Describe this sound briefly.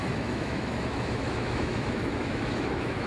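Double-stack intermodal container train rolling past: a steady rumble and clatter of steel wheels on the rails. A brief horn-like blast.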